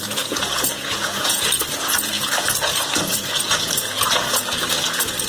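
Cylindrical stone pestle of a traditional stone grinder (aattukal) being turned in its stone basin, scraping and crunching whole shallots and curry leaves. The sound is a dense, irregular run of clicks and knocks.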